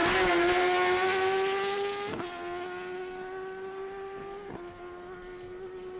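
Suzuki GSX-R1000 inline-four superbike engines at full throttle on a drag run, holding a high, slightly rising note. The note cuts briefly at two upshifts, about two and four and a half seconds in, and grows fainter as the bikes pull away down the strip.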